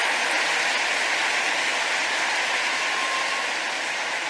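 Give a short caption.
Audience applauding.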